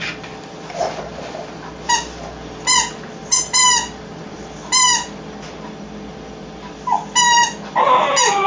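Siberian husky puppy howling in short, high-pitched notes, about six of them, then a longer wavering howl near the end.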